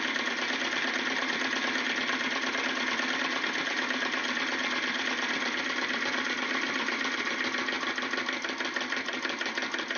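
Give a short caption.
Retrol VE-01 crossbeam vacuum engine (flame licker) running with a steady mechanical clatter.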